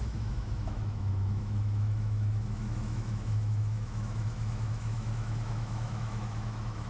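Chevrolet C10's 305 small-block V8 running at low speed as the truck backs slowly out, a steady low hum that eases off a little toward the end.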